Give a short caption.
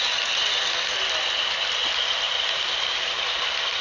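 HO-scale model freight train running past on the track, a steady mechanical rattle of wheels and drive. A sound-equipped diesel locomotive's horn blows over it: long, short.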